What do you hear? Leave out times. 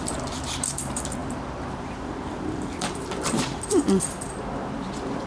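Boxer dog playing with a ball on stone paving: scattered clicks and knocks from the ball striking the pavers and the dog's claws on the stone, with light collar jingling.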